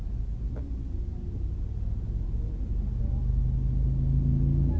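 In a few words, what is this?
car engine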